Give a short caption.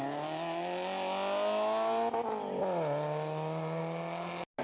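Rally cars at full attack on tarmac special stages, engines revving hard and dropping back through gear changes and braking for bends, with skidding tyres as they slide through the corners. Several separate passes follow one another with abrupt cuts between them.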